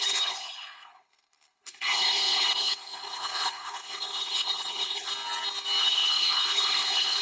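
Wood lathe spinning a turning blank while a hand tool and sandpaper work the piece: a steady motor hum under a scraping, rubbing hiss. It drops out about half a second in and starts again a moment later.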